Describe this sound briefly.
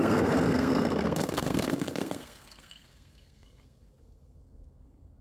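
Glass bottles breaking.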